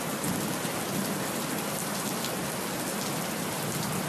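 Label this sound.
rain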